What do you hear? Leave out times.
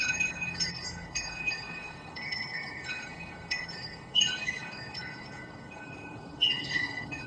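Wind chimes ringing.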